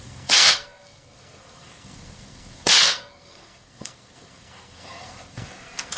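Ruger Air Magnum spring-piston air rifle firing: two sharp cracks about two and a half seconds apart, then a faint click and another sharp crack starting at the very end. The RWS Hobby 7-grain pellets are leaving at about 1209 fps, above the speed of sound.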